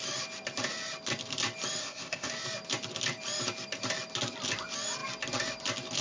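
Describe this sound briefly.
LEGO Spike Prime robot solving a Rubik's Cube: its motors whir in short runs while the plastic flipper arm and turntable clack, tipping and turning the cube in a fast, irregular series of clicks and knocks.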